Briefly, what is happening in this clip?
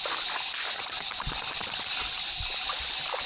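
Footsteps sloshing through shallow swamp water and pushing through brush, a run of rustling clicks and soft splashing thuds, over a steady high-pitched night insect chorus.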